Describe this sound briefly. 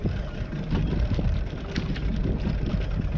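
Steady low rumble of a fishing boat at sea, with a few small knocks scattered through it.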